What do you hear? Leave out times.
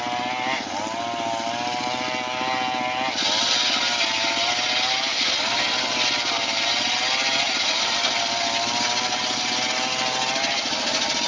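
Engine-driven homemade circular sawbench ripping a long mahogany beam.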